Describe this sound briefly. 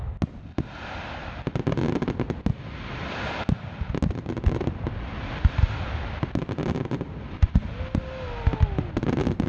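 Aerial fireworks shells bursting in quick succession, with many sharp booms and cracks and stretches of crackling.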